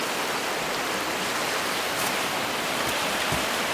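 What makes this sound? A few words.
river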